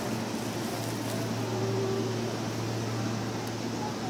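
Steady low hum of a stationary Seibu 2000 series electric train's onboard equipment, with a faint short tone about two seconds in.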